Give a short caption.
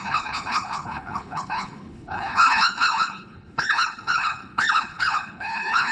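Hand-blown goose call imitating wild geese: runs of short, loud, high-pitched honks in quick strings.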